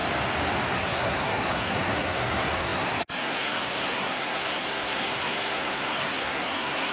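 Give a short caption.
Waterfall cascading over rock ledges: a steady, loud rush of falling water.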